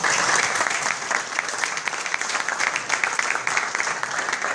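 Audience applause: many people clapping together in a dense, steady patter.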